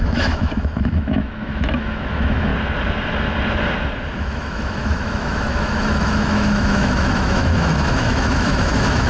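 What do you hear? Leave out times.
Racing riverboat's outboard motor running hard at speed.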